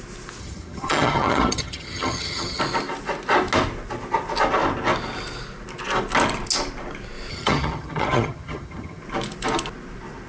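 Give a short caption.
Small metal parts handled by hand: a screw and ground wire being fitted to a metal coaxial lightning arrester, giving light scattered clicks, scrapes and rattles.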